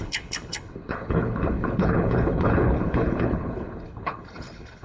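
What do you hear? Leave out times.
Corrugated steel roll-up storage door and its sliding latch being worked by hand, rattling and knocking.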